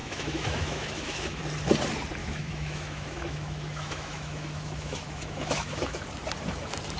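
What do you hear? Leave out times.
Sea waves washing on the shore, with wind on the microphone and a steady low hum underneath.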